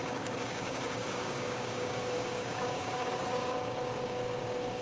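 MakerBot Thing-O-Matic 3D printer running as it starts a print: a steady mechanical whine from its stepper motors and cooling fan, with a higher whine that comes in briefly in the second half.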